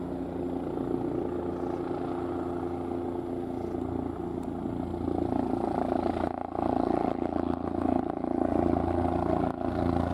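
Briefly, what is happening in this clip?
Bell 407 helicopter in flight, its single turbine and four-bladed main rotor running steadily with a pulsing rotor beat and a set of steady engine tones.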